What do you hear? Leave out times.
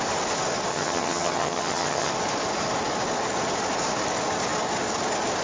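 Steady drone of an ultralight flying boat's pusher engine and propeller in flight, mixed with rushing wind.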